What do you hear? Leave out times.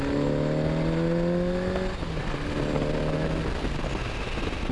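1983 Honda Gold Wing's flat-four engine under way, with wind and road noise.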